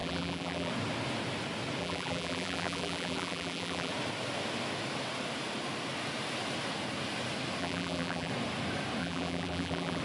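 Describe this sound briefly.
Steady rush of falling water: an indoor whirlpool fountain draining through a clear bowl overhead and pouring as a column into the pool below.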